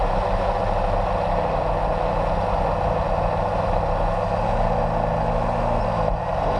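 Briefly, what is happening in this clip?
Radio-controlled model airplane in flight, heard from a camera mounted on it: a loud, steady rush of motor and wind noise.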